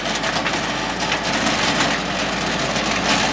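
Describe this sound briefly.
Compact tractor engine running under load as it drives a King Kutter 5-foot PTO rotary tiller through soil, the tines churning dirt.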